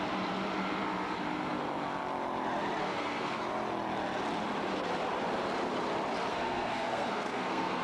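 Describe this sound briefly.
A pack of street stock race cars racing on an oval, their engines running together in a dense, steady noise.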